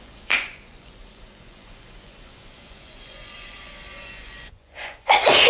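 A person sneezing loudly near the end, with a brief intake of breath just before it and a falling voiced tail. A short sharp noise comes about half a second in.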